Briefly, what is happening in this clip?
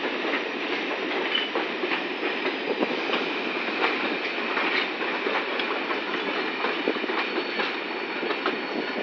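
Empty freight hopper wagons rolling slowly past, wheels clicking over the rail joints, with long steady wheel squeals.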